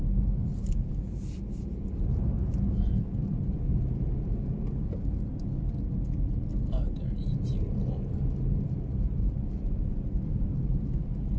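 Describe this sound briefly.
Steady low rumble of a car driving along a street, heard from inside the cabin, with a few faint clicks.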